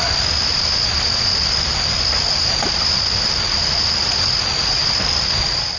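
Insects trilling in a steady, high-pitched drone over a low, even background noise. There is one faint click about two and a half seconds in, and the sound cuts out briefly near the end.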